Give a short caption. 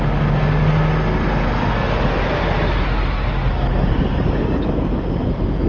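Vintage diesel semi-truck tractors driving past one after another, their engines running and pulling away.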